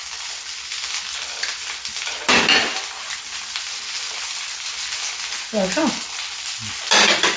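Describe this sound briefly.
Squid and scallion pancake batter sizzling steadily on an electric tabletop griddle.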